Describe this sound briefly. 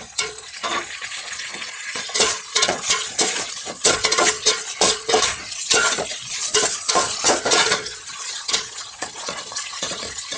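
A utensil stirring and scraping in a pan of frying pork, with frequent irregular clatter against the pan over a steady sizzle.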